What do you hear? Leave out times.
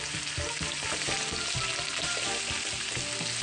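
Sliced spiny gourd (kantola) with tomato, chilli, onion and potato sizzling in hot oil in a kadai, stirred with a wooden spatula.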